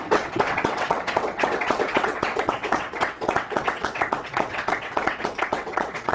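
Audience applauding: many hands clapping densely and steadily at the close of the performance.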